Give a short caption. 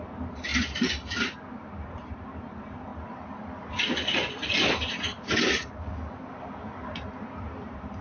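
Plastic building blocks clicking and rattling as pieces are handled and pressed together, in irregular clusters of light clicks.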